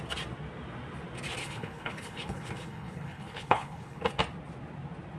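A plastic dough scraper cutting through pastry dough and scraping on a wooden cutting board, with soft scrapes and, about three and a half seconds in, three sharp knocks close together. A steady low hum runs underneath.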